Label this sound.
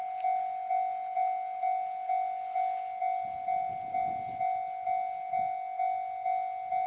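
crossing bell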